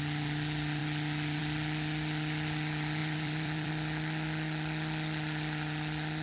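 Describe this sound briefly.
Land Rover Discovery TD5's five-cylinder turbodiesel held at high revs with its 37-inch tyres spinning in deep snow, a loud, steady note.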